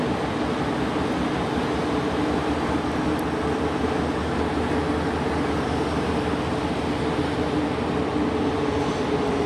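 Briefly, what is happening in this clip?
Alstom NS-93 rubber-tyred metro train running at steady speed through a tunnel, heard from the driver's cab: a steady rumble of running noise with an even two-note hum.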